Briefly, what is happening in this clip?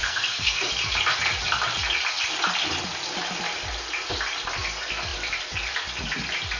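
Thinly sliced onions deep-frying in hot oil over a high flame.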